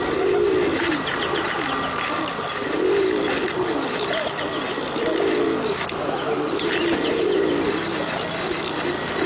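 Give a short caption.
Cock pigeons, a tippler/pouter first cross, cooing.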